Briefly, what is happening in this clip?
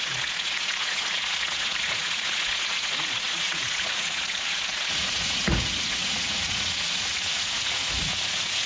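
Skin-on rockfish fillets pan-frying in oil in a nonstick frying pan, a steady sizzling hiss throughout.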